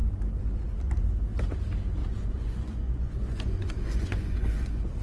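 Steady low hum with faint scattered clicks and taps from a stylus writing on a tablet screen.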